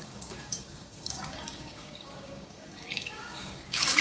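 Water poured from a glass bowl into an aluminium pot already holding water: faint drips and trickles, then a short splashing pour about four seconds in.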